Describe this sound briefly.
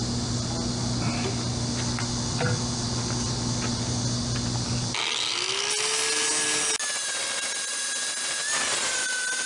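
A low steady hum.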